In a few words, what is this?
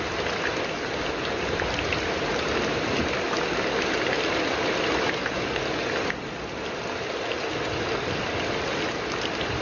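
rain on roof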